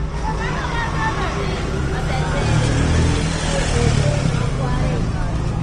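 Street sound: a steady low vehicle rumble, with people's voices faintly in the background.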